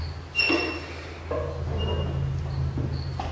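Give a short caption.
A lifter's short, forceful breaths and shuffling steps as she walks a loaded barbell out of the squat stands and braces, with a couple of brief metallic clinks from the bar and plates, over a steady low hum.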